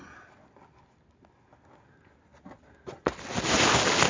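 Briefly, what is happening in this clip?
Kindling being split with a hatchet on a chopping block: a few knocks.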